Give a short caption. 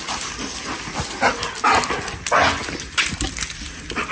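A German shorthaired pointer panting after its retrieving work, with a few short scuffs and clicks.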